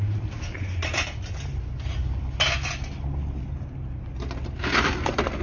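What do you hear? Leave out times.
Irregular clinking, knocking and scraping of hard objects, with a steady low rumble underneath.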